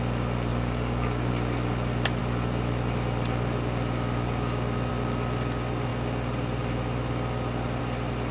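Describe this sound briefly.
Microwave oven running with a steady low hum, and a few sharp clicks from inside the cavity.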